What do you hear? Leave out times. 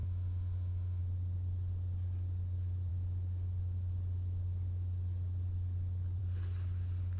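Forceful blows of air out through the nose.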